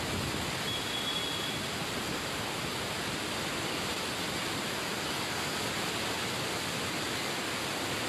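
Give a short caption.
Floodwater of a swollen river rushing and churning in rapids: a steady, unbroken rushing noise.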